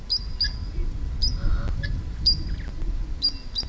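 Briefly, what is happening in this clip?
Outdoor ambience of small birds chirping, with short high calls scattered throughout.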